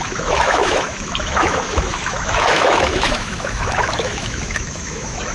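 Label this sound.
creek water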